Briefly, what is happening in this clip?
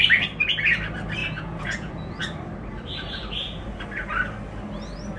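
Red-whiskered bulbuls calling in quick bursts of short chirping notes, with brief pauses between the bursts.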